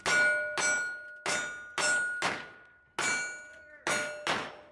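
Revolver fired in quick succession at steel targets, each shot a sharp crack with the struck steel plate ringing on a steady tone. Eight shots about half a second apart, stopping about four seconds in.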